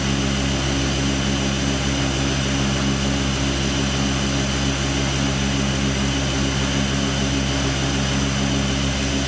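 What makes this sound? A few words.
CNC mill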